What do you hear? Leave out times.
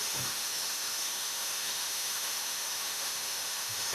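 Lidded pot of broth simmering on the stove: a steady hiss, with a few short knocks scattered through.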